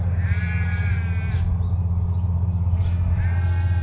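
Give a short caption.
A flock of ewes bleating over and over.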